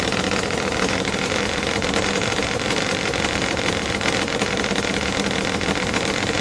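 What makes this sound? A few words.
motorcycle engine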